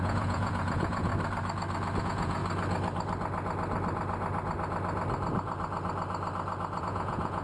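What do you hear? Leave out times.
1959 GMC truck's Detroit Diesel two-stroke diesel engine idling, heard close from beneath the engine.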